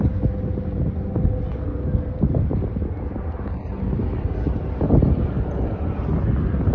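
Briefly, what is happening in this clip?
Wind buffeting a phone microphone outdoors over a steady low rumble.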